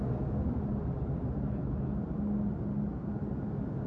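Metro-Cammell M-Train electric multiple unit running past the platform: a loud, steady rumble of wheels and traction gear. A humming tone breaks in and out over the rumble.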